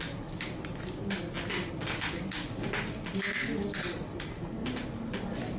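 Crab shells being cracked and picked apart by hand: a quick, irregular run of sharp clicks and cracks, loudest a little past halfway.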